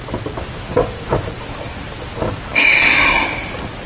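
A plastic clock radio cassette recorder being handled and tipped over: a few light knocks of its case, then a scraping rub lasting about a second, and a single click near the end.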